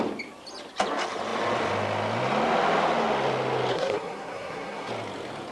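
A car door slams shut, then the car's engine starts and it pulls away, the engine pitch rising and then falling as it goes.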